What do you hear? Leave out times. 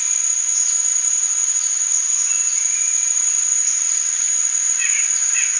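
Steady high-pitched drone of insects in a summer forest.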